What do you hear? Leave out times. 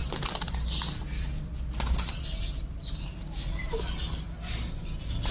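Plum-headed parakeet flapping its wings in several short bursts of rapid fluttering strokes.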